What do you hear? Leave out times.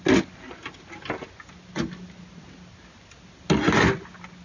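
Shovel scooping and scraping soil and tipping it into a wheelbarrow: a run of irregular scrapes and knocks.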